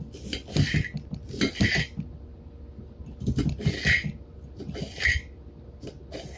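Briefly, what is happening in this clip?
Kitchen knife thinly slicing a green bell pepper on a plate.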